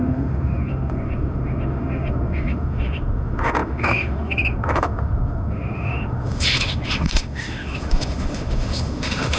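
Birds calling in short repeated chirps over a steady low rumble. About seven seconds in comes a sharp knock followed by rustling and rubbing as the angler's arm sweeps past the camera while setting the hook on a fish.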